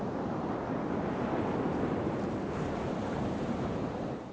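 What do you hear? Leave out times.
Ocean surf.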